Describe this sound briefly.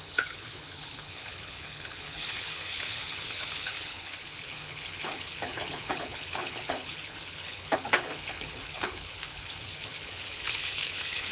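Marinated rohu fish steaks sizzling as they shallow-fry in hot oil on a flat iron pan.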